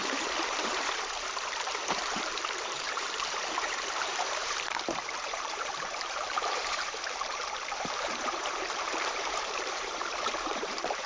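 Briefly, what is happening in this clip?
A shallow rocky stream running steadily over a low stone weir, a continuous rushing of water, with a few brief splashes from wading and moving stones in it.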